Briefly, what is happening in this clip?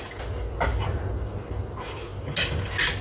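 Screwdriver and plastic chainsaw cover clicking and knocking as the air filter cover of a Stihl 031AV chainsaw is worked loose: a few scattered taps and clinks.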